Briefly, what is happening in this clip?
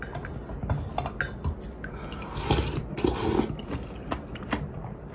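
Close-miked eating sounds: a person chewing black-bean instant noodles and the cold soup's cucumber and seaweed, with crunchy bites. There are a few louder bursts.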